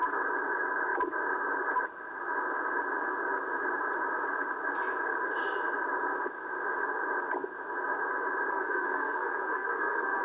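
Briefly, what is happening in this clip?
Strong wideband interference (QRM) on the 20 m amateur band heard through an Icom transceiver's receiver in upper-sideband mode: a loud, steady, dense noise with a few steady tones in it, held within the receiver's voice passband, with brief dropouts now and then. The uploader wonders whether it is a radar signal.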